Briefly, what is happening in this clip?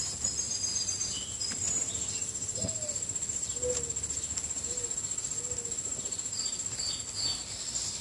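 Garden ambience: a steady high-pitched insect trill, with a few short bird chirps on top.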